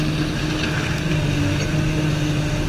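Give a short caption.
Komatsu 350 excavator's diesel engine and hydraulics running steadily, heard from inside the operator's cab as the boom and bucket are worked.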